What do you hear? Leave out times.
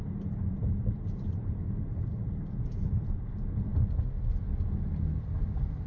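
Steady low rumble of a car driving along a road: road and engine noise, even in level throughout.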